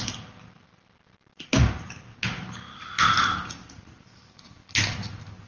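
Fingernails picking at and peeling seal stickers off a cardboard product box: about five quiet, short scratchy ticks and peels, spread out, with near silence between them.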